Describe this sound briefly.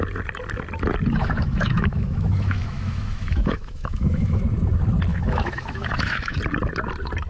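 Water rushing and gurgling around an underwater camera as the diver swims, with a constant low rumble and irregular splashy surges.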